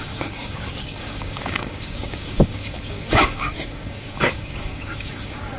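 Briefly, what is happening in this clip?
Dogs at play.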